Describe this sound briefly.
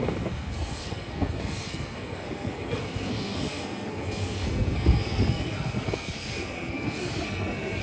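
E657-series limited express electric train rolling along the rails with a steady rumble, with high-pitched wheel squeal coming and going over it.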